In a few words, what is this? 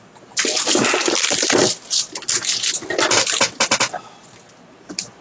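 card packaging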